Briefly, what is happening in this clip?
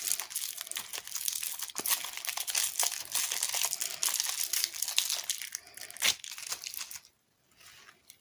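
Thin plastic lollipop wrapper crinkling and rustling as it is pulled off by hand, with a couple of short pauses.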